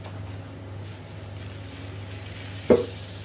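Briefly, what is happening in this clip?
Hot steel hatchet blade sizzling and hissing as it is pressed into marshmallows.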